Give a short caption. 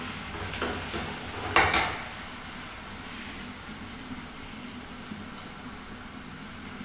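A spiced onion mixture sizzling in a metal kadai on a gas flame, with a steel ladle stirring and scraping the pan.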